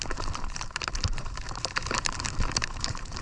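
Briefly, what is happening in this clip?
Skis sliding and scraping over snow on a descent, with wind rushing over the camera microphone.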